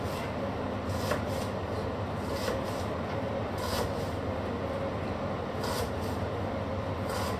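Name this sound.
knife chopping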